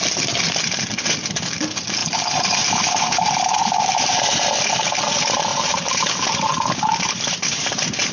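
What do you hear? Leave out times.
Foil tea sachet crinkling as it is torn open and handled, over a steady hiss with many small crackles.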